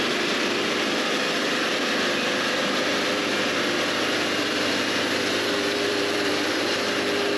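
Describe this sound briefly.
Wood-Mizer LT70 band sawmill's engine running steadily as the log is set up on the mill, with a steady hum and a few steady tones.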